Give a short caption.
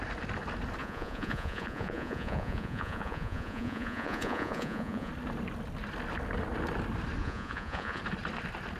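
Electric mountain bike (Merida eOne-Sixty) descending a dirt singletrack: the tyres roll over packed dirt and loose stones with a steady rushing noise, and the bike rattles and clatters over bumps.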